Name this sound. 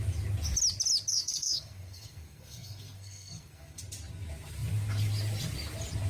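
minivet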